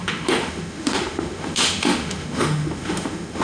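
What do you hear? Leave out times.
Tin toy car's thin sheet metal crackling, clicking and popping as heavy boots press down and rock on it, crushing it slowly. The sharp cracks come in irregular clusters.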